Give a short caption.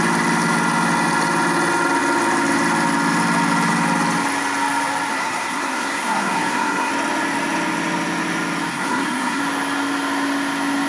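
Fanuc Tape Center Model D CNC milling machine cutting metal with an end mill, its 5.5 kW Fanuc AC spindle running with a steady whine.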